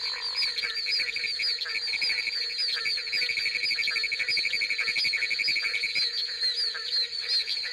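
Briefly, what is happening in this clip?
Mixed chorus of about eleven frog and toad species calling at once, among them barking treefrogs. It is a dense, continuous din of rapid calls.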